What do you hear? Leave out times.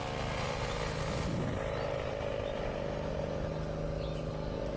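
Steady road and wind noise while cycling.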